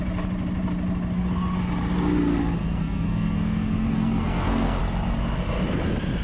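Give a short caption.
Honda CRF300L's single-cylinder four-stroke engine running as the bike rides over a gravel track, mixed with steady wind and road noise.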